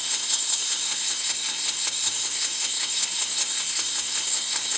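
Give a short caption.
PM Research #3 horizontal model steam engine running steadily on compressed air at about 6 psi: a rapid, even chuffing hiss of air exhausting from the cylinder.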